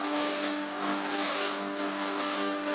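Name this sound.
scrubbing brush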